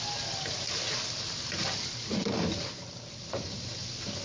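Minced garlic and tuna chunks sizzling in a nonstick wok while a wooden spatula stirs them, with a few scrapes of the spatula across the pan, the loudest about two and a half seconds in.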